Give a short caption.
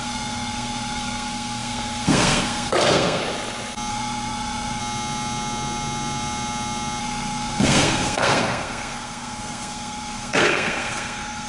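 A softball smacking into leather gloves.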